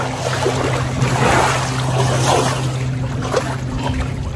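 Water sloshing and splashing as an elephant moves in a pool, with a swell of splashing about one and a half seconds in, over a steady low hum.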